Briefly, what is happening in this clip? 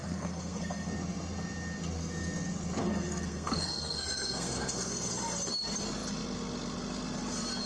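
Diesel engines of Komatsu PC210 excavators running steadily.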